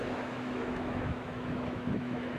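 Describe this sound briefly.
ATR twin-turboprop airliner climbing out overhead.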